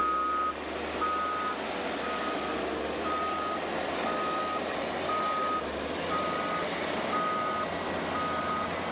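Cat 160M motor grader reversing over gravel: its backup alarm gives a steady single-pitch beep about once a second, over the running diesel engine and tyres crunching on gravel.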